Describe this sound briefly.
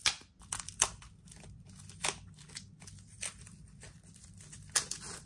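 Plastic wrapping on bath fizzers crinkling and tearing in bursts as they are unwrapped, with a cardboard box handled.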